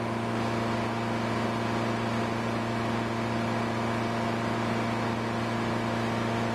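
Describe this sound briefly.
Belt-driven circular sawmill running, its engine and big blade turning steadily with a constant hum.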